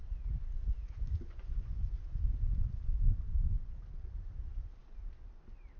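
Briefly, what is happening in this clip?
Wind buffeting the microphone.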